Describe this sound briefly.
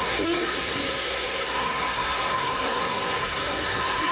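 Handheld hair dryer blowing steadily on wet dreadlocks: a constant rushing hiss with a steady high whine from its motor, and a couple of brief bumps.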